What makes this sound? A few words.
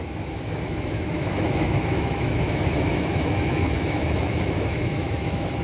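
train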